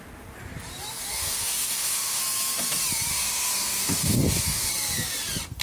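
Cordless drill running under load: its motor whine climbs in pitch about a second in, holds, dips slightly about three seconds in and winds down near the end, as it drives a fastener into composite decking. A few loud low thumps come about four seconds in.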